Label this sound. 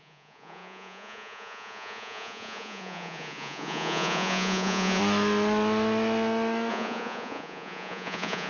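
rally car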